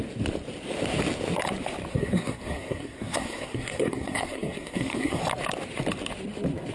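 Footsteps on a wooden boardwalk: a string of irregular knocks and taps at walking pace.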